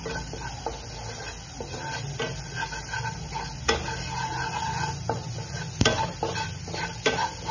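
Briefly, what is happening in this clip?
Ginger paste and ground spices sizzling in hot oil in a kadai, stirred and scraped around with a wooden spatula, which gives scattered clicks against the pan.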